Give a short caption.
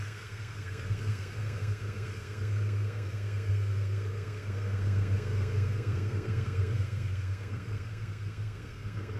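Van's RV-9A's piston engine and propeller running through a landing, heard from outside on the wing: a steady engine drone under a rush of wind.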